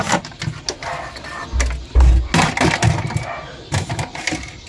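Plastic clicks and knocks as the rear access cover of an Epson L6170 printer is unlatched by pinching its two clips and pulled off, with a dull thump and a sharp knock a little over one and a half seconds in.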